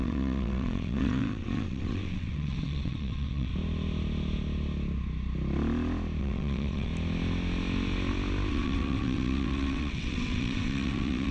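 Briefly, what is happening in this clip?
Beta 500 dual-sport's single-cylinder four-stroke engine running through an FMF 4.1 aftermarket muffler, pitch climbing and dropping again and again as the throttle is opened and rolled off while riding.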